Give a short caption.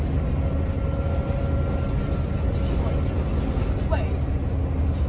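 Scania DC9 230 five-cylinder diesel engine of a Scania L94UB city bus, heard from inside the passenger cabin, running steadily with its low drone.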